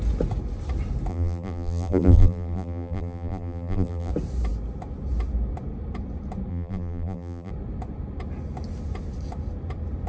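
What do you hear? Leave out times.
Car-interior noise in slow stop-and-go traffic: a steady low rumble of engine and road, with scattered short knocks and rattles.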